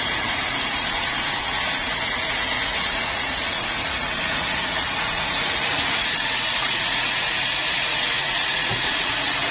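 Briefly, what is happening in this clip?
Band sawmill blade cutting through a large red meranti log: a steady, loud hiss-and-whine of the band saw in the wood, with the machine running underneath.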